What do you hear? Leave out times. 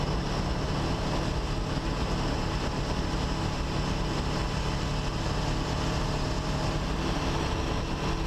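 Aprilia Tuono V4 1100 RR's V4 engine running steadily while the motorcycle is ridden, heard from the rider's position with wind noise.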